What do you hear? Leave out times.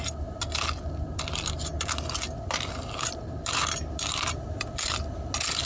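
Metal spoon scraping and clinking through a pot of hot lead wheel weights and their steel clips, in a run of irregular clicks and scrapes, over a low steady rumble.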